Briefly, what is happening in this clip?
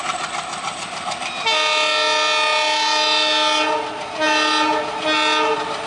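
Indian Railways WDM3-class diesel locomotive working hard up a steep grade.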